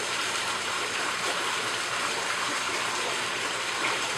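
Water running into an aquaponics fish tank, a steady splashing rush.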